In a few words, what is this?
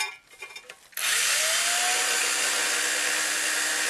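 electric drill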